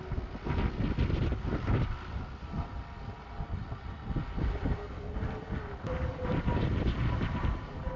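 Tractor engine running as it drives across a grassy slope, its pitch changing now and then, with wind buffeting the microphone.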